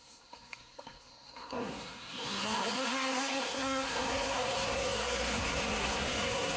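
Small quadcopter drone's propellers spinning up about one and a half seconds in, a buzzing whine rising in pitch, then holding steady as it lifts off and hovers close by.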